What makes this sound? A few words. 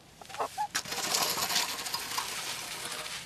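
rake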